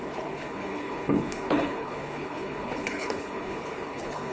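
Two sharp knocks of a metal ladle against a steel pot of milky pink tea, about one and a half seconds in, over a faint steady hum.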